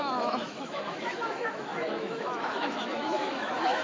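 Crowd chatter: many voices talking over one another.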